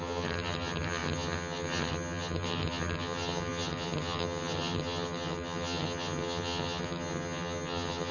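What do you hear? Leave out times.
Abrasive blasting in a sandblast cabinet: a steady hiss of compressed air and grit, over the even hum of an air compressor running.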